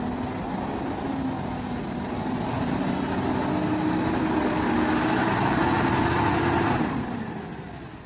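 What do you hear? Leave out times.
Heavy diesel truck engines labouring under load through deep mud, the revs rising and falling.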